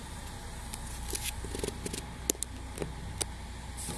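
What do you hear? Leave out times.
Semi-truck diesel engine idling as a steady low rumble, with scattered light clicks on top.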